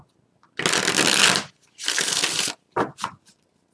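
A deck of tarot cards being shuffled by hand: two loud rustling shuffles of about a second each, followed by two short knocks near the end.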